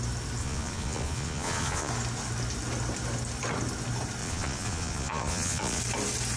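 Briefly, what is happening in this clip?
Onion soffritto sizzling gently in olive oil in an aluminium frying pan, a steady soft hiss over a low hum.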